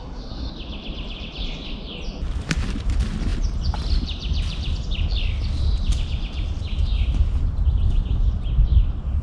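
Songbirds singing repeated trilled phrases over a low, steady background rumble, with a couple of sharp clicks about two and a half and three and a half seconds in.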